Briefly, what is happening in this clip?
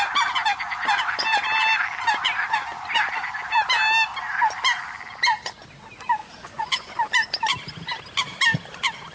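Eurasian coots calling.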